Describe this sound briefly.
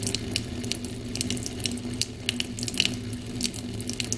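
Kitchen mixer tap running a thin stream into a stainless steel sink: a steady splashing with many small irregular spatters, over a faint low steady hum.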